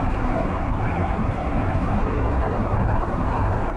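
Yamaha XT600E's single-cylinder engine running steadily as the motorcycle is ridden off-road, with a rushing noise over it that eases about three and a half seconds in.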